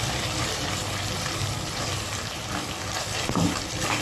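Onion and spice masala frying in oil in a kadhai, with a faint steady sizzle as a spatula stirs it. A single sharp clack of the spatula against the pan comes about three and a half seconds in, with a few lighter scrapes around it.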